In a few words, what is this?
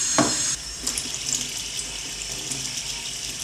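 water tap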